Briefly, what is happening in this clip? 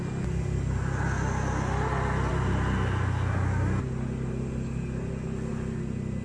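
Ford F-150 Raptor's engine running at idle with a low, steady rumble.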